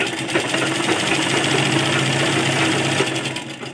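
Deepa sewing machine stitching a seam in one continuous run, a fast, even rattle of stitches. It picks up speed at the start and slows to a stop near the end.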